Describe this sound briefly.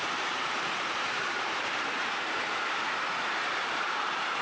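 Intermodal freight train headed by electric locomotives passing close by.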